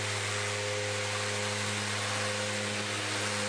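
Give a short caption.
Milwaukee M18 cordless random orbit sander running on speed setting 2 of 6 while sanding plywood. Its motor hums at a steady pitch under the hiss of sandpaper on wood.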